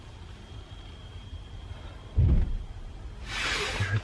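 A single loud, deep thud about two and a half seconds in, then a short hiss near the end.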